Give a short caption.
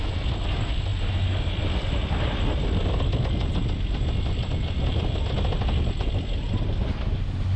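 Electric sailboat winch running steadily, hauling the in-mast roller-furling mainsail out, with a fine ratchet-like clicking and wind noise on the microphone.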